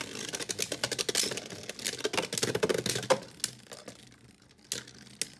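Two Beyblade Burst tops, Astral Spriggan and Savior Valkyrie, spinning and clashing in a clear plastic stadium: a rapid clattering rattle of hits for about four seconds, then it calms to an occasional single knock.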